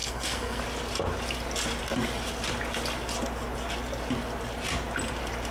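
A spoon stirring rice and liquid in an Instant Pot's stainless steel inner pot: faint wet swishing, with a light tap of the spoon against the pot every second or so.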